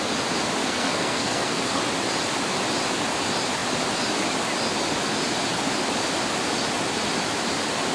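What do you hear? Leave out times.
Mountain stream cascading in whitewater over boulders: a steady, even rush of water.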